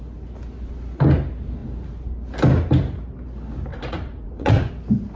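Schroth racing harness hardware clicking and clunking as the belts are buckled and adjusted: a series of irregular knocks and clicks, the loudest a little before the middle.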